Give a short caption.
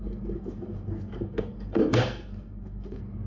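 A hard plastic case and speaker being handled: scattered plastic clicks, taps and knocks with some rubbing.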